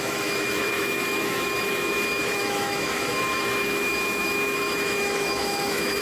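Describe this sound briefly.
Upright vacuum cleaner running with a steady motor hum and a thin high whine as it is pushed back and forth over a rug. A few sharp clicks and light crunches come through as grit and debris are sucked up.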